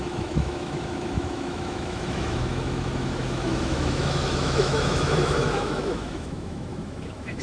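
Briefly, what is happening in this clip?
Car engine and road noise through an open car window.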